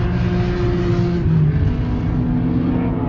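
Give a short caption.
Race car engines at high revs on the circuit, loud and continuous, the pitch climbing through each gear and dropping at the shifts as cars pass one after another.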